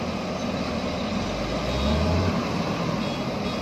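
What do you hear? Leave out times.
Diesel engines of a Case motor grader and a JCB backhoe loader running under load as the stuck grader is worked out of soft mud.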